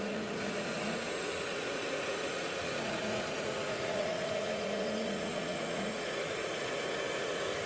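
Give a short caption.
Small Syil X3 CNC milling machine cutting aluminium with an end mill under flood coolant: a loud, steady spindle and cutting noise with several held tones.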